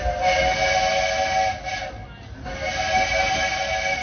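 Coal-fired steam locomotive Myron H.'s chime whistle sounding two long blasts of a steady chord of several notes, the second starting about two and a half seconds in, with steam hiss and the rumble of the train underneath.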